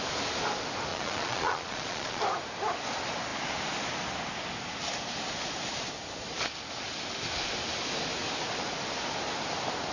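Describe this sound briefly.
Small ocean waves breaking and washing up the beach in a steady wash of surf.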